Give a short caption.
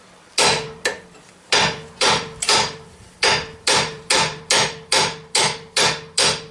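Ball-peen hammer blows on steel, driving the old staked-in ball joint out of the lower control arm.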